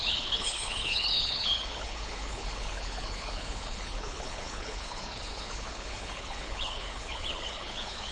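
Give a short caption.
Small birds chirping in scattered runs of short, high, downward-sweeping calls, over a steady low rumble.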